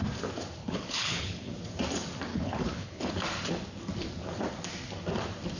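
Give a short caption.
Scattered thuds and slaps of gloved punches and kicks and bare feet on the cage mat during an MMA bout, with indistinct voices in between.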